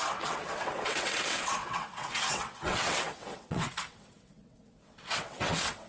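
Irregular rustling and clattering handling noises from someone moving about and handling gear in a small room. They stop for about a second two-thirds of the way through, then come two louder knocks near the end.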